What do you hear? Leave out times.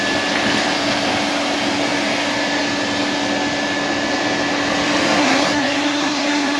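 Numatic Henry cylinder vacuum cleaner running, a steady motor hum with a thin high whine, as its wand sucks up small paper pieces from a carpet.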